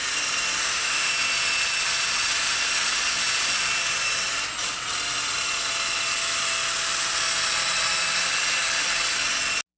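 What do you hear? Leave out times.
Cordless drill spinning a homemade foam polishing pad on a wooden disc, buffing wax onto a wooden shelf.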